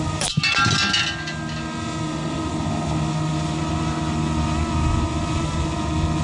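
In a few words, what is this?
pellet impact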